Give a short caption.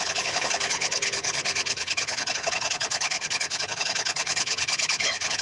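Rapid back-and-forth strokes of a hand sharpening tool scraping along a steel knife blade, one continuous scrape with no breaks.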